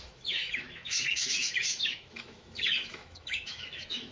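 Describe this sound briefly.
Small cage birds chirping and twittering in quick repeated bursts, with short pauses between runs.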